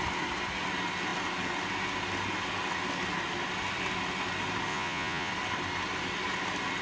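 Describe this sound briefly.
Countertop blender motor running steadily at full speed, blending a thick green smoothie of frozen mango, spinach, oats and almond milk, with a constant high whine over the churning.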